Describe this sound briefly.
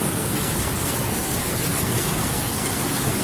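Whitewater rapids of a mountain stream: a steady rush of water churning over boulders.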